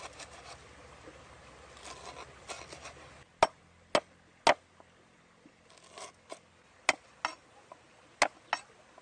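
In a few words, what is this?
knocking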